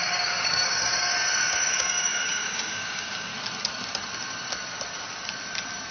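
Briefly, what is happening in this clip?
HO-scale model of a ZSSK class 381 electric locomotive.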